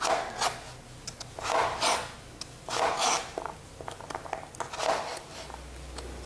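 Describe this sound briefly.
Kitchen knife dicing raw potato on a plastic cutting board: crunchy cuts through the potato, each ending in a knock of the blade on the board, coming singly or in pairs at an uneven pace.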